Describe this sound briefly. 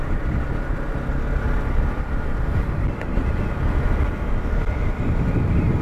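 Steady riding noise from a motorcycle moving through city traffic: engine and road noise with a constant low rumble.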